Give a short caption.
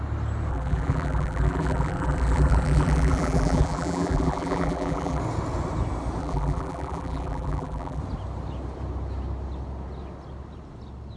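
Diesel semi-truck pulling a bulk tanker trailer drives slowly past.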